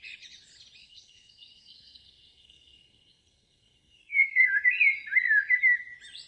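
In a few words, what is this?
bird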